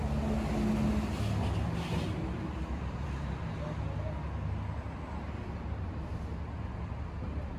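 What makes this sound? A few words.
traffic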